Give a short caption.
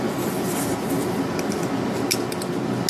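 Pliers clicking and snapping against the crimped metal tabs of a pressed-steel Tonka toy truck body as they are pried open to take it apart: a dozen or so sharp metallic clicks spaced irregularly, over a steady low hum.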